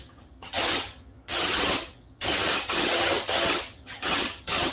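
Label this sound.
paint spray gun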